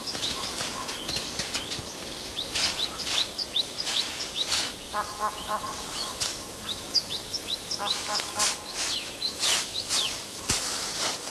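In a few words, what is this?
birds and snow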